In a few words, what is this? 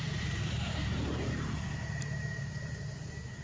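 vehicle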